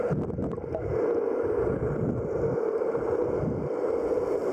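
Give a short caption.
Muffled underwater water noise heard through a camera's waterproof housing: a steady droning hum under irregular low rumbling and sloshing as the swimmer moves.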